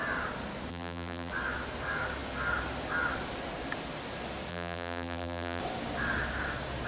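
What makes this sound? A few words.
bird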